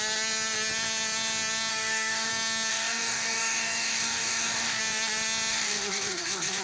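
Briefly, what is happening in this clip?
Irvine 15 RE 2.5cc model diesel engine running at high speed on a test stand, turning an 8x6 propeller with a loud, steady, high-pitched buzz.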